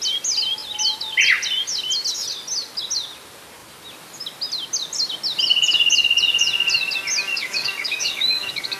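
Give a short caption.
Small songbirds singing and chirping in quick trills and twitters, phrase after phrase.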